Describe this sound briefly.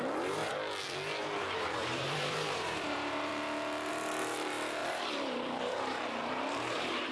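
Dodge Challenger Scat Pack's 392 HEMI V8 with its mid-mufflers deleted, revving hard through a burnout with the rear tyres spinning and hissing.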